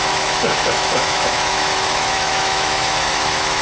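Home-movie film projector running steadily, a mechanical whir with a faint hum as the film feeds through, and faint voices murmuring about a second in.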